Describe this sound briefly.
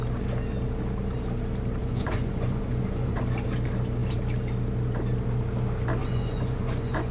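Insects singing in a steady chorus: a continuous high trill with a regular pulsing chirp a little lower, over a steady low hum and scattered faint clicks.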